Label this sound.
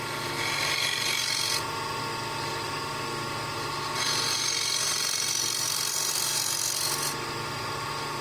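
lathe scraping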